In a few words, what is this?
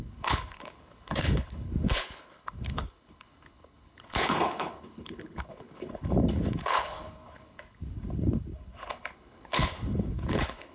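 toy blaster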